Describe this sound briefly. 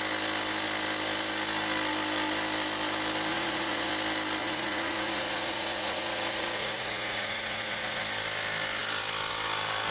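12-volt 300 psi mini air compressor running steadily, its motor and pump giving a loud, even buzz while it inflates a balloon.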